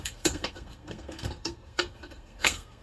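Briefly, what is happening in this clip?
Metal cassette-compartment lid of a top-loading VCR being fitted and lifted off again: an irregular run of sharp clicks and clacks from the lid and the cassette mechanism.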